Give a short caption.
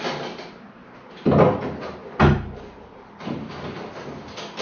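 Old wooden window glazing being worked loose and pulled from its frame: a series of wooden knocks, bangs and scrapes.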